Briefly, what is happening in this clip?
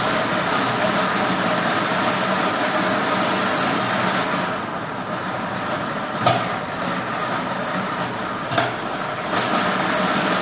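IMY-380 lottery machine running: motor-driven arms stir a drum of plastic lottery balls, which rattle steadily against the clear drum.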